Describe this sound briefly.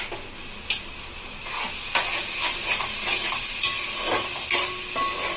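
Chopped onions, green chillies and curry leaves sizzling in hot oil in an aluminium pot while a metal spoon stirs them, scraping and clinking against the pot several times.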